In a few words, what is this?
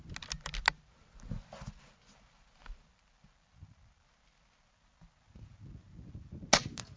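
air rifle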